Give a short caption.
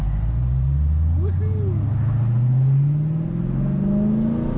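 Dodge Challenger Scat Pack's 392 (6.4-litre HEMI V8) with its resonators cut out, heard from inside the cabin: the engine pulls hard.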